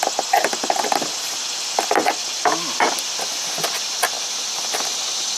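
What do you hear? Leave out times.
Plastic cup-holder insert being pressed and worked into a hole in a plastic boat hull.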